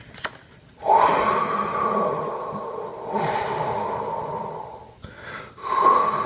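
A person imitating the wind with the voice: a long breathy, howling whoosh lasting about four seconds, then a second one starting about five and a half seconds in.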